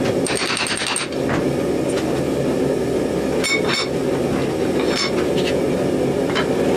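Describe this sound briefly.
Hand hammer striking red-hot axe steel on an anvil and in a vise: scattered single blows.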